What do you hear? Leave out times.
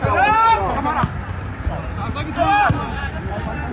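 Players and spectators shouting across an outdoor football pitch during open play.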